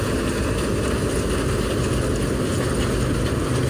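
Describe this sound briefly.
A CLAAS Mega 204 combine harvester runs steadily under load while harvesting dry corn, its diesel engine and threshing machinery humming continuously.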